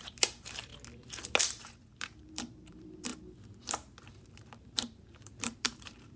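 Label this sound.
slime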